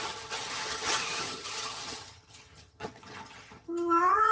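Clear plastic packaging crinkling as a folded fabric suit is pulled out of its bag. Near the end, a long call that rises and falls in pitch is the loudest sound.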